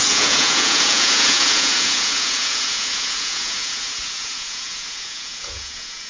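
Water ladled onto the hot stones of a sauna stove (löyly): a sudden hiss of steam just after the start that fades away slowly over several seconds.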